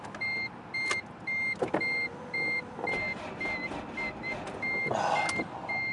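1988 Toyota Camry's dashboard warning chime beeping steadily, about twice a second, with the key in the ignition. A few sharp clicks and a short rustling burst are heard about halfway through.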